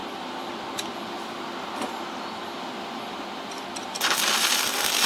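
Stick arc welding: two light metallic clicks, then about four seconds in the arc strikes and runs with a loud, steady crackling hiss as a bead is laid on steel.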